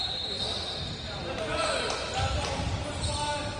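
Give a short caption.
Basketball game play on an indoor hardwood court: the ball bouncing repeatedly and short high squeaks of sneakers, echoing in a large gym.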